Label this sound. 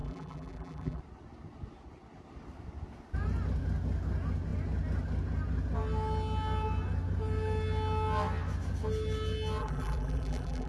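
ferry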